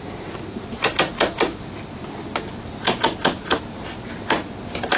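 Large multi-wafer rotary switch in a 1976 Furuno radar display unit being turned through its detents, giving sharp clicks in quick runs of three or four.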